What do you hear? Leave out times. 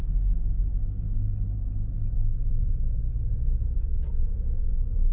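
Nissan Roox kei car driving, heard from inside the cabin.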